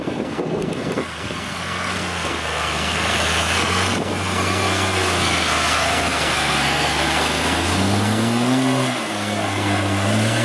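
Off-road 4x4 engine running steadily, then revving up twice near the end, its pitch climbing each time.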